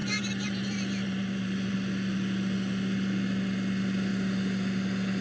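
New Holland 8060 combine harvester's engine running with a steady drone.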